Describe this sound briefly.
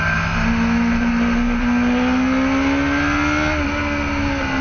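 BMW S1000RR inline-four racing motorcycle with an Akrapovic exhaust, heard from on board at race pace: the engine holds fairly steady revs through a long corner.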